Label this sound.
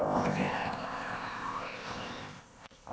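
guinea pig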